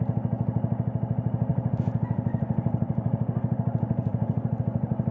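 Keeway Cafe Racer 152's single-cylinder engine idling steadily through an Akrapovic full-system exhaust with the dB killer fitted, a rapid, even beat of exhaust pulses.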